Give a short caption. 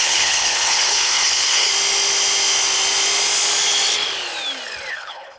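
Electric mitre saw running with its blade in pine timber, a steady high whine.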